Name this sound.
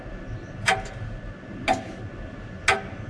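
clock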